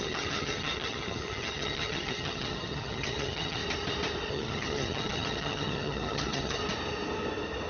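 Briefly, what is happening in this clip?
Amtrak passenger cars rolling past, their wheels clicking over rail joints in quick groups over a steady rumble.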